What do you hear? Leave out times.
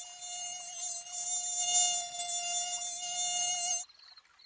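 Mosquito's high whining buzz, steady in pitch.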